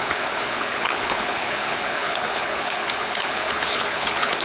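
Scattered light clicks and taps of small items and packaging being handled, bunching into a quick flurry near the end, over a steady background hum.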